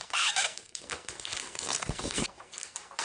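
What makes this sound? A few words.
plastic film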